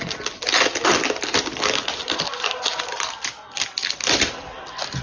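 Foil Pokémon card booster pack wrapper crinkling and tearing as it is opened by hand, a fast run of crackles and ticks that thins out near the end.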